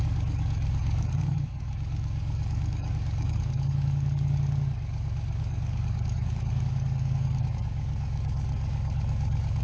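Rock buggy's engine running under load on a rock ledge, the throttle fed and eased off by turns: it climbs in revs twice, about three and six seconds in, with brief drops in between.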